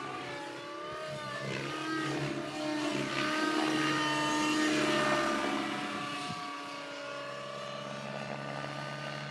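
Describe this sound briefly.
RJX X50 radio-controlled helicopter's two-stroke glow engine, running on nitro fuel at high revs, with a whine that rises and falls in pitch as the helicopter climbs, dives and turns, growing louder and fainter as it passes.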